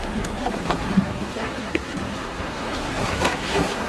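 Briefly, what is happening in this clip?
Small Mediterranean sea waves washing against the shore, recorded just above the water.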